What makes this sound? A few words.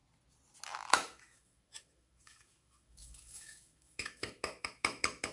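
plastic case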